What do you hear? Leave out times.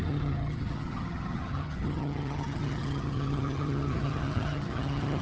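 Motorcycle engine running at road speed, heard from the pillion seat with steady wind rushing over the microphone.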